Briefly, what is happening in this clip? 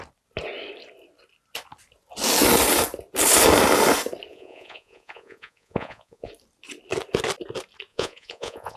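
Close-up eating of instant ramyeon.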